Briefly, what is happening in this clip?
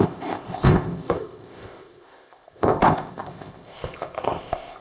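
Plastic food processor attachment parts being handled and fitted onto a stand mixer's outlet: repeated knocks, clicks and clatter in several short bouts with brief pauses between.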